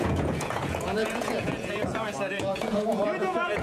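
Hammers and iron bars knocking against a brick wall, many sharp knocks in quick succession, with several men's voices talking and calling out over them from about a second in.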